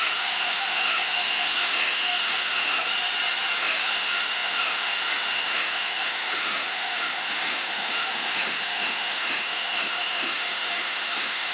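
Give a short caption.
Articulated Wheel Horse 4x4 tractor's belt drive and transmission running on their first test: a steady mechanical whirring with a whine. It grows louder and hissier past the midpoint.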